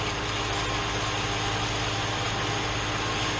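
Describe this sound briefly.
New Holland TN70 tractor's diesel engine running steadily under load, with a drum mower spinning and cutting hay. The sound holds even throughout, with a constant whine over the engine drone.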